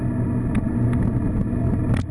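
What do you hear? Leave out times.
Touring motorcycle cruising at a steady speed: the engine runs evenly at constant revs under a loud, steady rush of road and wind noise.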